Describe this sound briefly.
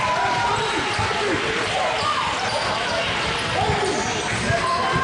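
Youth basketball game in a large gym: a basketball bouncing on the hardwood floor again and again, with many players and spectators shouting and talking over one another throughout.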